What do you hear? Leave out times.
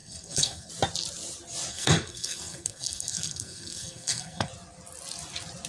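A large knife chopping through a big fish on a round wooden log block.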